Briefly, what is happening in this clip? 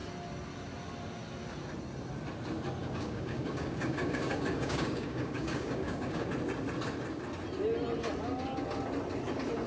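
Bolliger & Mabillard hypercoaster train climbing its chain lift hill.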